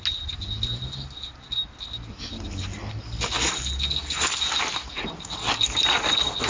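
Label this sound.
fishing reel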